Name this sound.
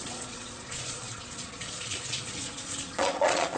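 kitchen sink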